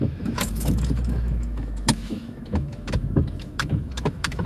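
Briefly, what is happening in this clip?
Inside a moving car: low engine and road rumble with scattered clicks and rattles.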